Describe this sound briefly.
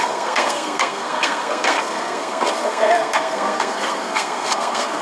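Kuey teow noodles stir-frying in a wok.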